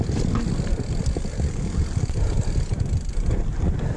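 Mountain bike riding over a rocky dirt trail, the bike rattling and knocking on the stones, with wind rumbling on the microphone.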